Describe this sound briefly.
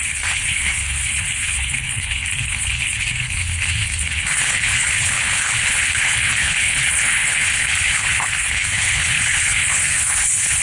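Beef and vegetables sizzling in a nonstick frying pan as they are stir-fried, with light clicks and scrapes of a metal spatula against the pan.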